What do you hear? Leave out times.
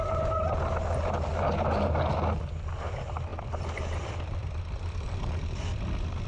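Mountain bike rolling fast down a trail: tyres rumbling over rough ground and wind noise.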